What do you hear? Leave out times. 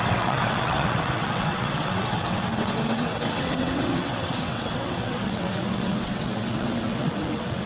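Insects chirping in bursts of rapid high trills that come and go several times, over a faint steady background and a constant thin high tone.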